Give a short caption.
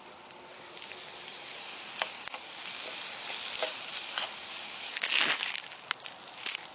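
Rice sizzling and frying in a pan over an open flame, with sesame oil and cheese just added, stirred and scraped with a metal spoon.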